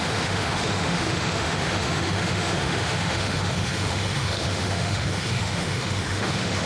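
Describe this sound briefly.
Steady water pouring and bubbling in a live seafood tank: the inlet pipe splashing onto the surface and the air stone's stream of bubbles.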